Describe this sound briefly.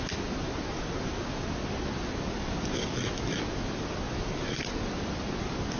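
A beaver gnawing at a chewed-down tree stump.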